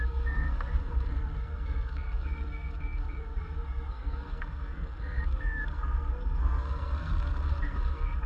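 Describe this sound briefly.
Steady rush and buffeting of airflow on the microphone of a hang glider in flight, the loudest sound, with a variometer beeping over it in quick short beeps whose pitch slowly rises and falls. Beeping like this means the glider is climbing in rising air, here a thermal.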